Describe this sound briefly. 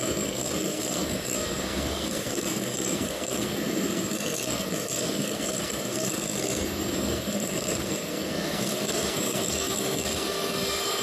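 Electric hand mixer running at full speed, its twin beaters whipping egg whites with sugar into meringue. The motor runs steadily.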